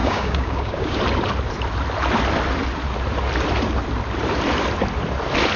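Water of a shallow river rushing steadily, with swells of noise about once a second over a low rumble.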